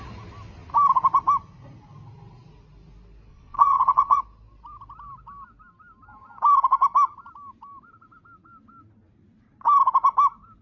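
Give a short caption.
Local perkutut (zebra dove) cooing.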